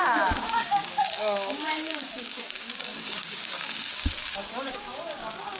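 Tomahawk steak, king oyster mushrooms and asparagus sizzling on a hot ribbed grill plate, a steady frying hiss. Voices are heard over the first second or so and faintly near the end, with a couple of soft low thumps.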